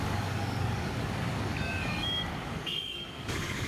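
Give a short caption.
Street traffic in the rain: auto-rickshaw and other vehicle engines running over a steady wet hiss, with a few short high beeps.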